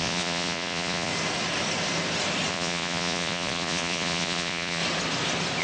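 Steady outdoor city street ambience: a continuous wash of traffic noise with no distinct events.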